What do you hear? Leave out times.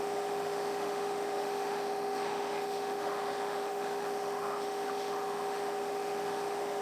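Electric pressure washer running steadily with a constant whine, its jet spraying water onto a cylinder mower's blades to rinse off lapping paste.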